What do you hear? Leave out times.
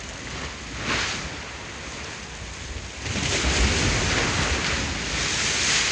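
Ocean waves washing and surging, with wind.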